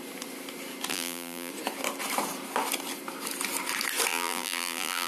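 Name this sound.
packaging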